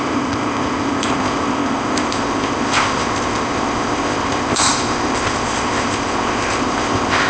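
Fastening the chin-strap buckle of a Fox Racing mountain-bike helmet: small plastic clicks and fiddling, with one sharp click about four and a half seconds in, over a steady low hum.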